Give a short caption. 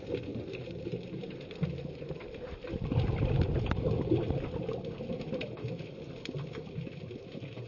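Scuba regulator exhalations heard underwater.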